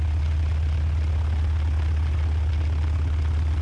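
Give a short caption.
CAC Winjeel trainer's Pratt & Whitney R-985 nine-cylinder radial engine and propeller running steadily at low power on the ground: an even, low drone.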